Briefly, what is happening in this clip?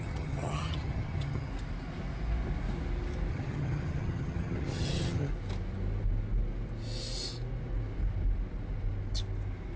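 Road noise inside a moving car: a steady low rumble of engine and tyres.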